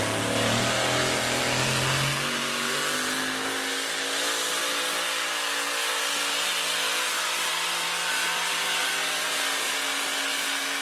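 The naturally aspirated engine of a super modified four-wheel-drive 1965 Chevy pickup running flat out under the load of a pulling sled. Its pitch settles about two seconds in and then holds steady at high revs.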